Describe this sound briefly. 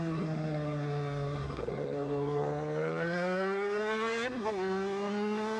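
Kawasaki ZX-10R inline-four through an SC Project aftermarket exhaust, revving up and dropping back again and again as the bike accelerates, shifts and slows, its note falling sharply at each shift.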